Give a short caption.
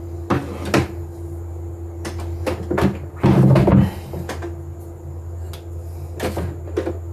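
Plastic parts of an embroidery machine knocking and sliding on a wooden workbench as the hoop and embroidery unit are taken off and the machine is shifted: scattered clunks and clicks.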